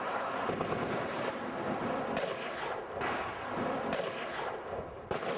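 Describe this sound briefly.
Sustained gunfire: a dense, continuous crackle of many shots in quick succession.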